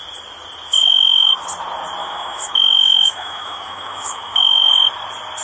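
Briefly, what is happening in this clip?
Crickets chirping at night.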